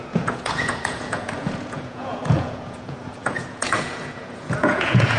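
Table tennis rally: the plastic ball struck by rubber-faced paddles and bouncing on the table, a series of sharp clicks about half a second to a second apart.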